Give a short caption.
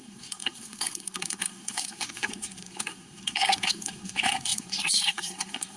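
Irregular small clicks, scrapes and rubbing of thick insulated gloves and a screwdriver working the plastic tag and sleeve of a high-voltage traction battery connector to release it, over a faint steady low hum.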